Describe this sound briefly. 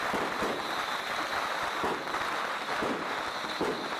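A string of firecrackers going off in a loud, continuous dense crackle.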